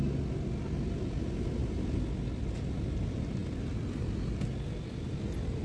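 Steady low rumble of a vehicle on the move: engine and road noise while driving.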